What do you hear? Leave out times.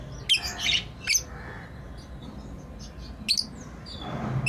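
Rosy-faced lovebirds chirping: short, high, sharp chirps at irregular intervals.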